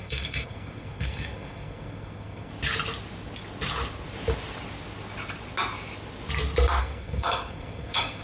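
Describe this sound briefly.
Kitchen handling sounds during cooking prep: scattered light clicks and knocks of dishes and utensils.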